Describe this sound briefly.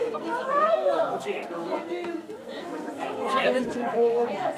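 Speech only: several people chatting and greeting each other, their voices overlapping.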